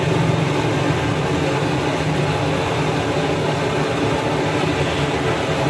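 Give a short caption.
Steady low rumble with a hiss over it, unchanging, like a running machine or burner.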